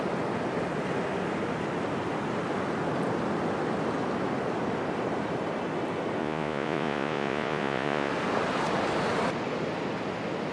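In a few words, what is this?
surf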